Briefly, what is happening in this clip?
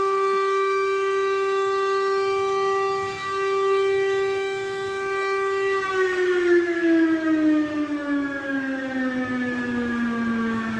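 Fire brigade warning siren sounding a public alert.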